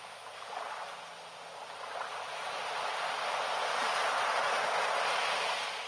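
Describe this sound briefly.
Small waves washing up a sandy beach and drawing back.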